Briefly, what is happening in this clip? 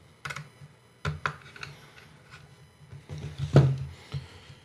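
Scattered light clicks and knocks of a small screwdriver and fingers working the plastic arm of a Hubsan Zino 2 Plus drone into its hinge.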